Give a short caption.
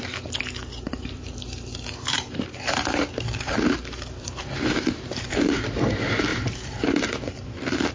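Close-miked crunching of carbonated ice pillows, crispy hollow frozen ice, being bitten and chewed. A long run of sharp crunches.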